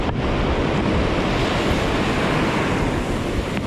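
Surf from a rough, swell-driven sea washing in, mixed with wind buffeting the microphone: a steady rush of noise.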